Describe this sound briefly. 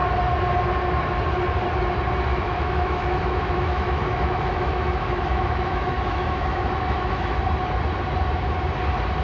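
Loaded coal train rolling past.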